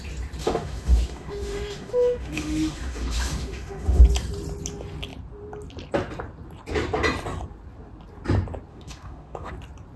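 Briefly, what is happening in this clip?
A toddler eating a braised chicken drumstick held in her hand.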